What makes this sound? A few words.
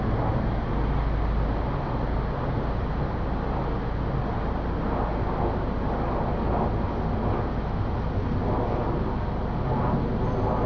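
road traffic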